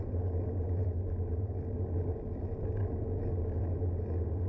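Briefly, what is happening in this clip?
Steady low rumble of wind and road noise on a bicycle-mounted action camera while riding.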